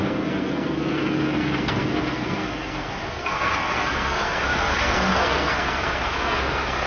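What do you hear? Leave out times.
Heavy diesel tanker truck, a 1955 Peterbilt 281, pulling in and stopping.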